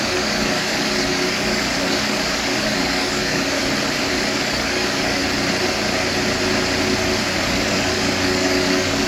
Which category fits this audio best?
Soundscapes > Indoors